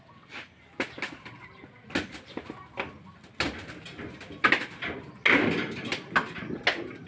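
Husked coconuts being tossed into woven bamboo baskets and onto the pile, a string of hard, irregular knocks and thuds that comes thicker and louder in the second half.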